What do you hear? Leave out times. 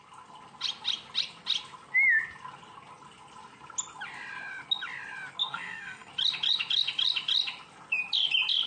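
A caged wambi mini songbird singing in a long series of phrases. Each phrase is a rapid run of high, clipped notes or a quick trill, with short pauses between them. A faint steady hum runs underneath.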